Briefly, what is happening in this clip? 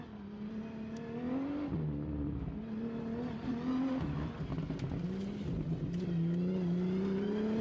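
Rally-raid race car engines accelerating hard, pitch climbing and dropping back with each upshift.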